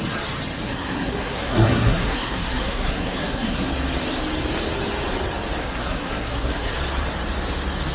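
Road traffic on a city street: a steady rumble of passing cars, with a brief louder burst about one and a half seconds in.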